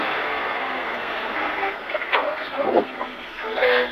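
In-cabin sound of a Porsche 911 GT3 (997) rally car's flat-six engine and road noise, getting quieter over the first three seconds, with a short louder burst near the end.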